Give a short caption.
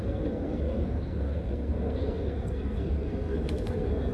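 Outdoor park ambience: a steady low rumble of distant traffic with a few faint bird chirps.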